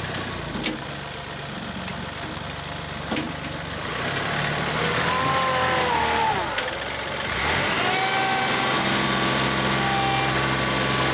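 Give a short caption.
John Deere 2038R compact tractor's three-cylinder diesel engine working the front loader into a dirt pile.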